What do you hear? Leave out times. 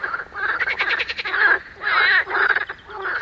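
A chorus of frogs croaking in a pond: many rapid, overlapping calls.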